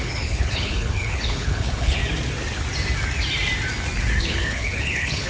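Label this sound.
bird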